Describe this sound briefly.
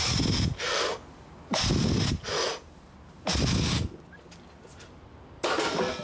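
A man's forceful breathing through a set of heavy barbell back squats.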